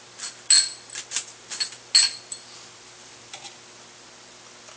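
Small steel washers and bolts clinking as they are handled and fitted by hand: a string of sharp metallic clinks, each with a brief ring. The two loudest come just under a second in and about two seconds in, with lighter taps between and a couple more near the middle.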